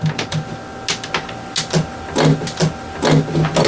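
Irregular sharp clicks and light knocks, a few a second and uneven in spacing, over a faint steady hum.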